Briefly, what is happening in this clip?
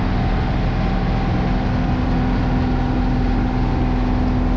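Outrigger fishing boat's engine running steadily under way, a constant even drone with no change in speed.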